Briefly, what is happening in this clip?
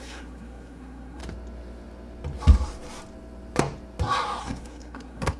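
Spatula scraping across the nonstick surface of a Presto electric griddle as pancakes are slid off it, about six scrapes with a few sharp taps in between, over a steady low hum.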